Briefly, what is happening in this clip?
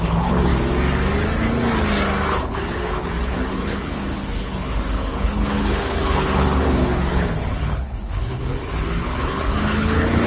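Chevrolet pickup truck's engine revving hard, its pitch climbing and dropping again and again, while it spins doughnuts with its rear tyres spinning and smoking on the asphalt.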